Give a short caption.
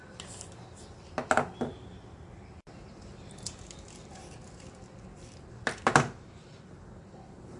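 Kitchen utensils and containers being handled.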